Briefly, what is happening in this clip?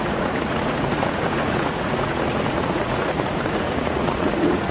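Heavy typhoon rain falling steadily, an even hiss.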